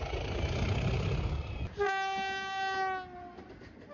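A Class 37 diesel locomotive passing at speed, a loud rushing rumble; about two seconds in, after a sudden cut, a locomotive horn sounds one long note that sags slightly in pitch as it dies away.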